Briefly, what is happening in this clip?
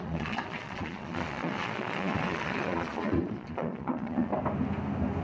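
Tata Hitachi 210 excavator's diesel engine running steadily under hydraulic load.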